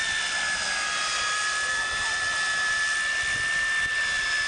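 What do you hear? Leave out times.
Radio-controlled scale Apache model helicopter in flight.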